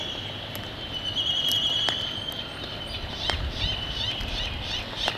United States Minor Outlying Islands - laysan albatross soundscape ...
Charlie Barracks ... Sand Island ... Midway Atoll ... mic 3m from adult male on nest ... laysans ... whinnying ... sky moo ... groaning ... bill clappering ... other birds ... white terns ... black-footed albatross ... bonin petrels ... black noddy ... Sony ECM 959 one point stereo mic to Sony Minidisk ...
19 December 1997, 05:37